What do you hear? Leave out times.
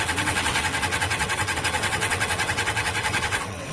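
Laser engraving machine raster-engraving at high speed.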